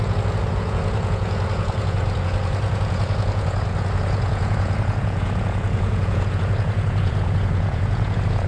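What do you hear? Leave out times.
Twin radial engines of a Douglas DC-3 Dakota running steadily as it taxis, a deep continuous propeller-engine sound.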